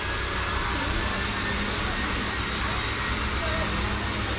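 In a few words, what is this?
utility cart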